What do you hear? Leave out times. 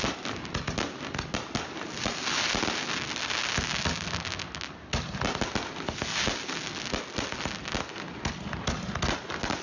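Consumer aerial fireworks going off in rapid succession.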